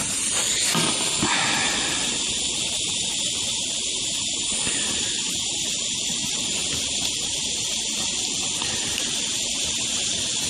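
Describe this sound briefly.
Steady high hiss, with a few faint clicks and taps.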